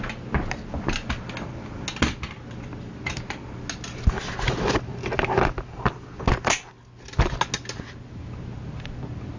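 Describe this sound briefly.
Clatter and knocks of a vintage Hoover Convertible upright vacuum being handled and laid on its side, its plastic and metal parts rattling against each other and the floor, over a steady low hum.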